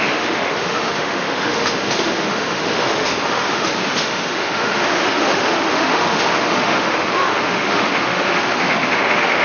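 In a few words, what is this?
roller coaster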